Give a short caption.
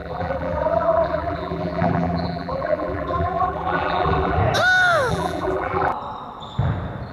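A football bouncing and being struck, with players' voices calling out over it.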